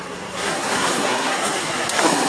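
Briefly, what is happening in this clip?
Waves washing on a rocky shore, with wind on the microphone.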